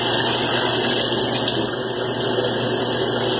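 Water running from a tap in a steady stream.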